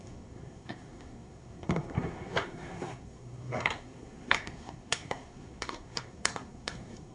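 A metal spoon scraping and tapping inside a plastic measuring cup, scraping thick clear glue out into a plastic bowl: a run of light clicks starting about one and a half seconds in.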